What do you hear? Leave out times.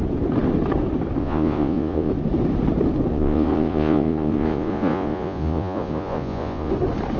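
Wind rushing over the microphone and a snowboard scraping over groomed snow while riding downhill, a steady unbroken noise.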